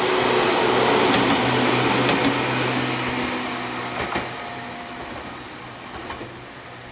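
Gakunan Railway electric train passing close by and pulling away: wheels running on the rails with a steady low hum and a few sharp clacks. It is loudest about a second or two in and fades steadily after that.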